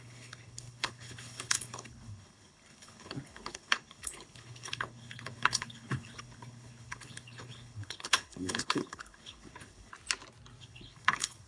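Plastic clicks and knocks as a scooter's split throttle-grip housing is handled and snapped together around the handlebar, with a low steady hum that stops and starts twice.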